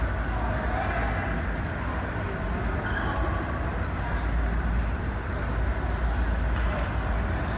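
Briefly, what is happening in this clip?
Indoor velodrome hall ambience.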